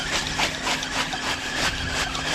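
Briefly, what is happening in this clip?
Spinning reel being cranked to retrieve a lure after a cast, with small irregular clicks, over a steady low hum.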